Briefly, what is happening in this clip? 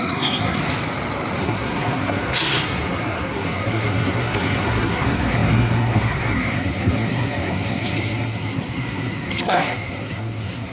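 Diesel buses running and moving off at low speed.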